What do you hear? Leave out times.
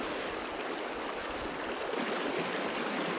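Fast, shallow river water rushing over stones around a wading angler, a steady hiss.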